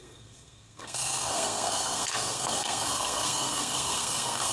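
A steady hiss that starts about a second in, with a single sharp click partway through.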